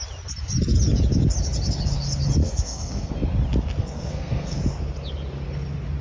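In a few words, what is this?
bird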